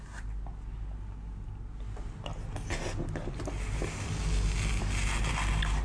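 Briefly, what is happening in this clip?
Close-miked crunching and biting of frozen coloured ice sticks, a dense run of crisp crunches.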